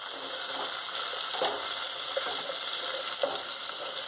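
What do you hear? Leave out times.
Small onions (shallots) sizzling steadily in hot sesame oil, with scattered crackles and the scrape of a spatula stirring them in the pot.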